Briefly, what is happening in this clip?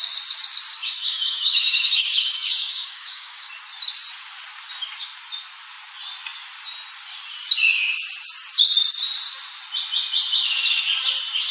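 Songbirds singing.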